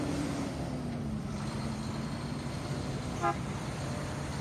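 Semi-truck's engine running as it drives past, its pitch dropping slightly, then one very short horn toot about three and a half seconds in.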